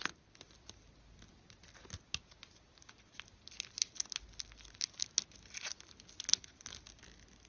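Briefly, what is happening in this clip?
Thin clear plastic piping bag crinkling and tearing as it is pulled and peeled away from soft clay slime by hand. It starts as scattered small crackles.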